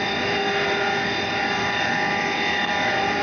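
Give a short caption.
A steady machine drone of a few held tones over background noise. It fades briefly a couple of times and returns.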